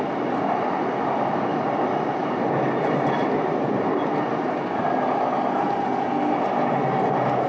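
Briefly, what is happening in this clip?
Running sound inside a JR East E233-7000 series commuter train's motor car: steady rolling noise with wheels clicking over rail joints.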